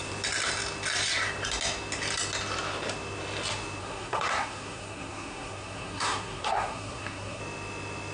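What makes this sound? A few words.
grill basket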